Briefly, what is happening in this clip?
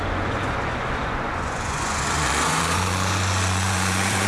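Downtown street traffic: a city bus and a light-rail train moving along the street.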